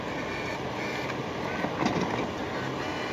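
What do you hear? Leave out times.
Small four-wheeled ride-on vehicle driving past, a faint motor hum over a steady hiss of tyre and street noise.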